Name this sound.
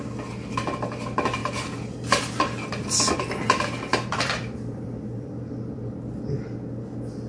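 hand spindle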